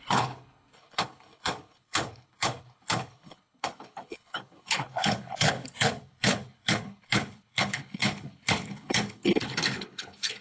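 Hammer blows on the steel core of a scrapped microwave-oven transformer, breaking it open to free the copper windings. The strikes come about two a second at first, then quicker and more even at nearly three a second, and end in a few lighter knocks.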